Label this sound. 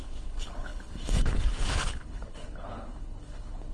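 human voice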